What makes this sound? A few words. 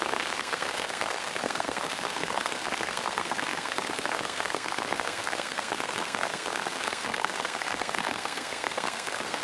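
rain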